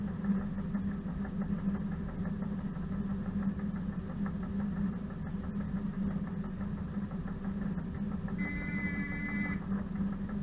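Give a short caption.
Class 742 diesel locomotive's six-cylinder engine idling steadily with a deep, even hum.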